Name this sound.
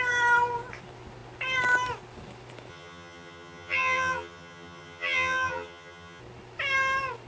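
cat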